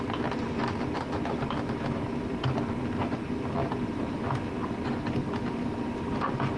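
Small clicks and light rattling of wire connectors being worked loose and unplugged inside an opened battery charger, with three sharper clicks close together near the end. A faint steady hum runs underneath.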